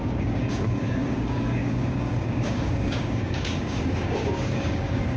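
Steady low hum and rumble of supermarket background noise, with faint voices in the distance.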